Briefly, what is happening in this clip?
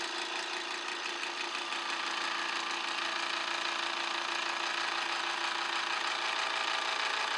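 Benchtop electric scroll saw running and cutting through a wooden board, its blade stroking up and down in a fast, steady rhythm.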